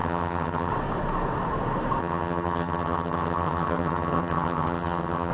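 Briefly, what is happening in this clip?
Steady background noise of a busy exhibition hall: many people talking indistinctly, blended into a continuous, even din with no single sound standing out.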